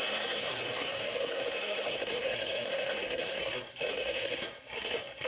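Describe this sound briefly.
Shop press pump running as the ram presses a bearing into an aluminium mounting plate.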